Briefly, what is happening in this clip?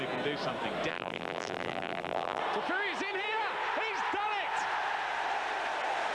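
A large football stadium crowd singing and chanting: a dense mass of many voices that keeps going without a break.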